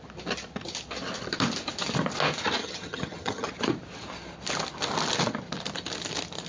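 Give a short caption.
A cardboard oil-filter carton being handled and cut open with a serrated knife, giving scattered taps and scrapes. Later comes a continuous crinkling of clear plastic packaging being handled.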